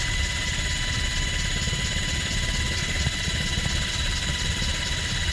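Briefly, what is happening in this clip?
Coast Guard MH-60 Jayhawk helicopter in flight, heard from inside the cabin with the side door open. Its twin turbine engines and rotor make a loud, steady rumble, with a steady high-pitched whine over it.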